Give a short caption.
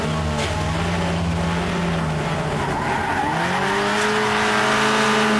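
Holden Gemini race car's four-cylinder engine heard from inside the cabin, pulling hard with its pitch climbing steadily.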